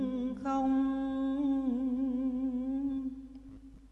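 A man's voice chanting Vietnamese verse in the drawn-out ngâm style, holding one long vowel. The pitch slides up near the start, then holds a steady, slightly wavering note that fades away over the last second.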